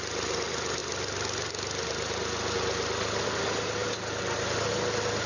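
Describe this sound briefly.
A tractor's diesel engine idling steadily.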